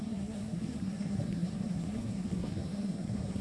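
Steady low rumble of a fast-flowing, flood-swollen river running under a concrete bridge.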